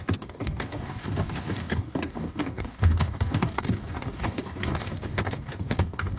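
Freshly landed mahi-mahi thrashing on a wooden boat deck: rapid, irregular knocks and slaps of tails and bodies against the planks.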